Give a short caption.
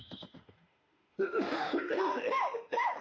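Computer keyboard typing.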